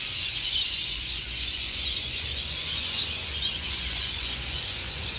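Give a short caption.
A large flock of birds in the trees screeching and chattering all at once in a dense, unbroken din.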